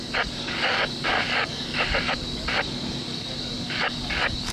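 Footsteps crunching on a dry, rocky dirt track: short, uneven scrapes about every half second, over a steady faint high hum.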